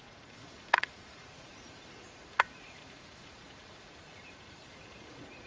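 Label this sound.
clicks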